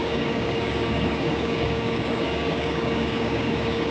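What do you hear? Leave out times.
A stationary passenger train idling at a station platform: a steady engine hum with a constant whine that does not change.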